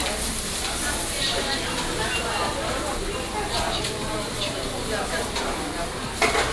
湖口鄉第一公有零售市場, Hsinchu County - Inside the market
Inside the market
18 January 2017, ~11:00